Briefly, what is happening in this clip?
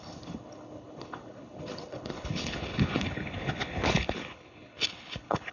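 Handling noise: rustling and a scatter of sharp clicks.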